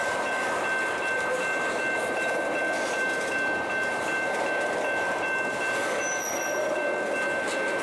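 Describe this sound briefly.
Freight train of tank cars rolling past at steady speed: a continuous rumble and rattle of wheels on rail, with a steady high-pitched whine running over it.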